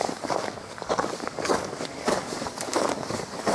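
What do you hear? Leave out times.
Footsteps of a person walking at a steady pace on dry ground and grass, evenly spaced crunching steps.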